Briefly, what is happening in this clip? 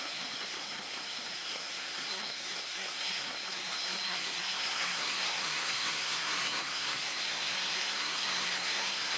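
Multirotor camera drone's motors and propellers heard from its own onboard camera: a steady high whine over a broad rushing hiss, with slight shifts in pitch as the drone manoeuvres.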